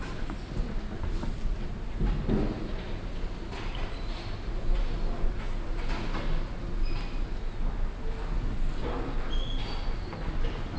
amsterdam, paradiso, stairway
inside the concert club paradiso, walking up the wooden stairs to an upper floor performance at the performance night I like to watch too Julidans 2010
international city scapes - social ambiences and topographic field recordings